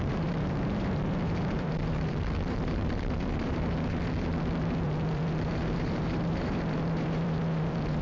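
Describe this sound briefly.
Drone's electric motors and propellers running close to its onboard microphone, very loud, with a steady hum whose pitch shifts as the throttle changes.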